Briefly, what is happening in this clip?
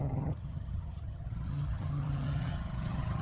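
Yamaha FZ motorcycle's single-cylinder engine revving as the bike is ridden through mud and slush.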